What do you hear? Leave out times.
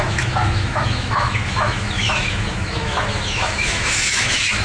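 Short animal calls scattered through, over a steady low hum.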